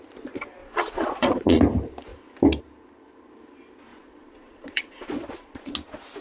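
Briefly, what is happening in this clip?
Handling noise: scattered clicks, knocks and rustles.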